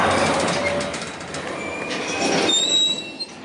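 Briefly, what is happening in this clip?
Moving freight train heard from aboard a wagon: a dense rumble and clatter of wheels on rails that swells and eases.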